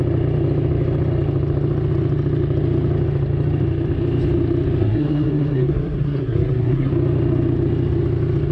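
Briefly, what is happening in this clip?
A vehicle engine running steadily.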